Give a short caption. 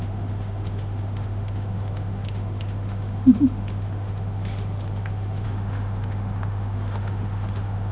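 A cat eating dried bonito flakes from a ceramic bowl.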